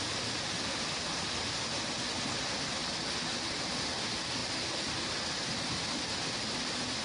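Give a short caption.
Garden fountain: several tall water jets splashing steadily into a pool, a constant even rush of falling water.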